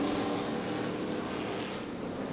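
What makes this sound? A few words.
race truck engine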